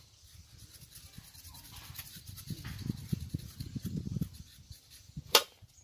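Kitchen knives scraping and peeling potato skins by hand, a faint scratchy sound, with a low rumbling noise in the middle and two sharp clacks near the end.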